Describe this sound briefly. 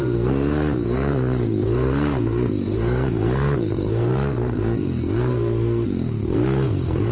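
Pit bike's single-cylinder four-stroke engine being ridden over a rough trail. The revs rise and fall constantly as the throttle is blipped, with the rattle and knocks of the bike jolting over roots and rocks.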